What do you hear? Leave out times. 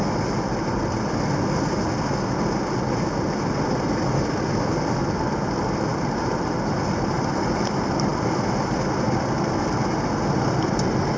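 Steady road noise of a car driving at an even speed on pavement, heard from inside the cabin: tyre and engine noise.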